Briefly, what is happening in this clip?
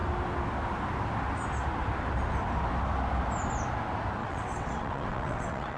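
Outdoor ambience: a steady rushing background noise with a few short, high bird chirps scattered through it.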